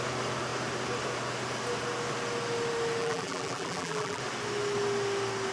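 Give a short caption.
Cabin noise of a city transit bus under way: a steady drone of engine and road noise, with a whine that comes and goes in three stretches, the last falling in pitch.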